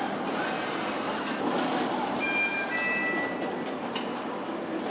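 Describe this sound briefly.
Car assembly-line machinery noise: a steady mechanical din with short high-pitched whines coming and going and occasional knocks, with faint voices.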